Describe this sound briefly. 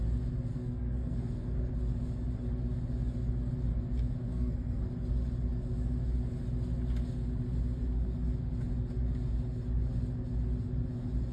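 A steady low engine or motor hum with an even rumble, unchanging throughout.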